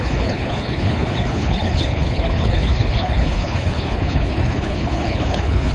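Outdoor waterfront ambience: a steady low rumble of wind on the microphone, with faint high bird chirps now and then.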